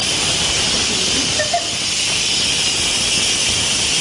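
Instant Pot electric pressure cooker venting steam through its pressure-release valve: a loud, steady hiss as the pot is quick-released before opening.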